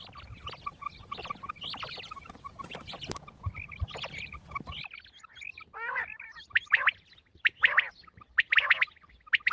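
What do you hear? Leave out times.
Quail (batair) calling.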